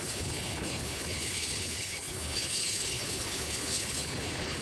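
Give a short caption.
A train passing close by.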